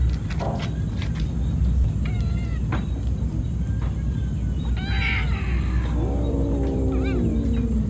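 Cats meowing while they crowd in to be fed: a few short calls about two and a half seconds in, a louder call around the middle, then one long meow that slides down in pitch over the last two seconds. A steady high-pitched drone runs underneath.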